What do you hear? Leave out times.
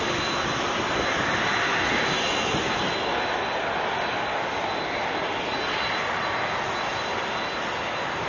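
Steady aircraft engine noise on an airport apron.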